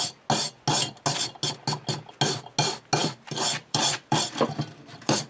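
Brass-bristled wire brush scrubbed back and forth over a rusty cowbell, about three rasping strokes a second, knocking off loose dirt and rust.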